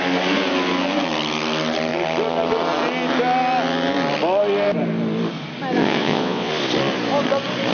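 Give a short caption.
Racing motorcycle engines revving hard, several climbs in pitch, each broken off and dropping back as the riders shift gears and accelerate around the circuit.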